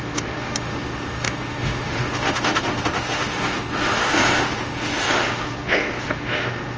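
Soft rustling and scratching of a small kitten and a person's hand moving over a terry towel and cardboard box, with a few light clicks, mostly between about two and six and a half seconds in. A steady low hum runs underneath.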